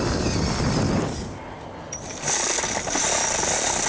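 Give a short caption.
Electric reciprocating saw cutting a round opening through the roof deck for a solar attic fan.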